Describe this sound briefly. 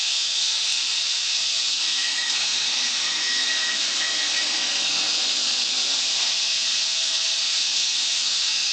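Large circular blade of an electric swing-blade sawmill cutting lengthwise through a log: a loud, steady, high-pitched cutting noise with no let-up.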